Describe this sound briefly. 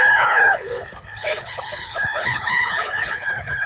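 Gamefowl roosters crowing and clucking, many calls overlapping one another throughout.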